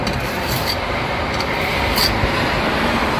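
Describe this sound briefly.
A hand tool scraping and clicking along a window-frame joint as burnt sand mastic is pressed in, in several short separate scrapes.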